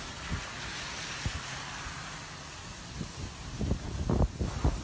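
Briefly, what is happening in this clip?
Violent storm.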